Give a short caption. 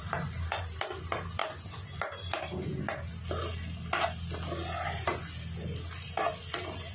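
A steel spoon stirring chunks of potato through thick fried masala in a non-stick kadai, knocking and scraping against the pan in quick, irregular clinks, over a low sizzle of frying.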